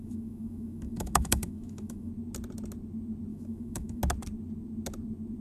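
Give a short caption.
Computer keyboard keystrokes, scattered and uneven, with a few louder key presses, as text in a document class line is edited. A steady low hum runs underneath.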